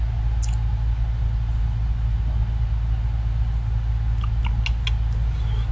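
Steady low background rumble with a faint hiss, and a few faint short clicks about a second in and again near the end.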